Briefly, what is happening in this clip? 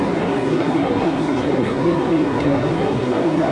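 Airbus A319 cabin noise heard over the wing in flight: a loud, steady rush of engine and airflow with a constant hum running through it.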